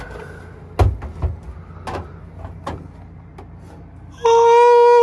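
A metal loaf pan clanks and knocks as it is pulled from the oven and set down on stainless steel stove grates, with a few sharp knocks, the loudest about half a second in. Near the end a loud, steady held note starts and carries on.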